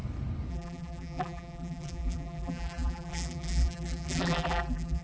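Small metal clicks, then a brief metallic rattle about four and a half seconds in, as a SRAM XD driver body is worked and pulled off a rear bike hub by hand.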